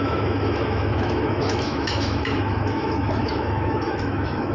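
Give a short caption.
A metal spoon stirring thick semolina batter in a glass bowl: a steady wet scraping.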